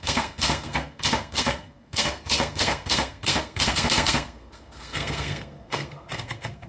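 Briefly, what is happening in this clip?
Privileg 270T manual portable typewriter being typed on.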